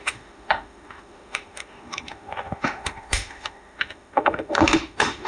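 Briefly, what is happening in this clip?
Makita cordless drill-driver backing out the Phillips screws that hold the battery: a few light handling clicks.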